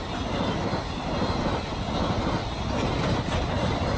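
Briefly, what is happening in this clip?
Freight train passing through a level crossing at speed.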